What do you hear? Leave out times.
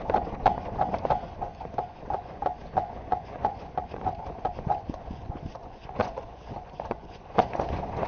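A hang glider carried at a walk.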